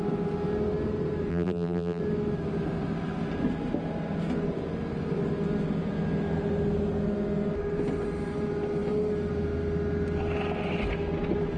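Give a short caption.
Diesel engine of a compact earthmoving machine running steadily at work.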